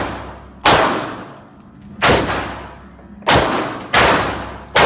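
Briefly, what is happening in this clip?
Handgun fired repeatedly in an indoor shooting range.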